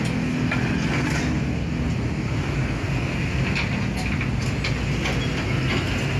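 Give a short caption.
Diesel engine of a mini excavator or dump truck running steadily, with scattered sharp knocks and clunks through it.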